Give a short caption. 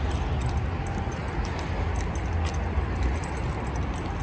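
Light jingling clicks, like keys jangling, over a steady low rumble.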